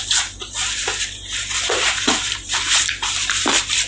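Tissue paper crinkling and rustling in the hands, in short irregular strokes.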